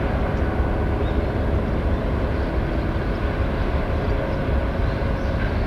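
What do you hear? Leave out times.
Steady shipyard machinery din.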